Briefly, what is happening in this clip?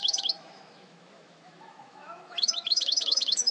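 European goldfinch singing.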